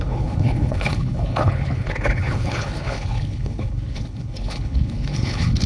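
Diesel engine of heavy earth-moving machinery running low and steady, with a few sharp knocks.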